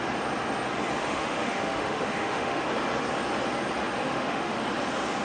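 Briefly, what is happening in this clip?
Jet airliner engines running, a steady rushing noise with a faint steady whine.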